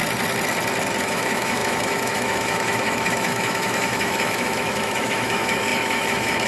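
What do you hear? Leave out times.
Bulgarian-built metal lathe turning a heat-treated metal workpiece with a carbide-insert tool: steady machine running and cutting noise, with a constant whine over it.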